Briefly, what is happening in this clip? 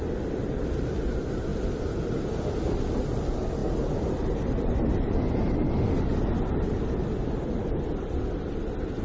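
Snowstorm wind: a steady low rush with faint whistling tones that slowly rise and fall.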